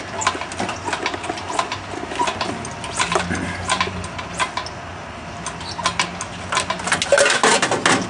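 Irregular metallic clicks and clinks of an engine crane and its lifting chain as an engine is hoisted out of a car's engine bay, with a quicker, louder cluster of clinks near the end.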